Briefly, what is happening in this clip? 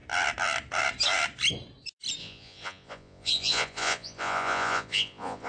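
Male Javan myna (jalak kebo) singing a long, varied chatter of rapid clicks, chirps and short whistles in quick runs with brief pauses. Two harsh squawks break in late on.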